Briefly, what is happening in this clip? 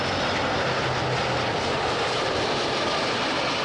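Jet airliner engines on approach, a loud steady rush of noise with faint high whining tones over it.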